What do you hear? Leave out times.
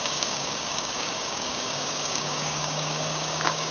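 Marinated meat sizzling steadily on the grate of a charcoal grill over white-hot coals, with a few small pops.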